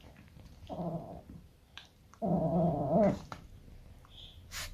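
A dog play-growling twice during rough play between a Corgi puppy and a Pomeranian: a short growl about half a second in, then a longer, louder, wavering growl a moment later, with soft clicking mouthing sounds in between.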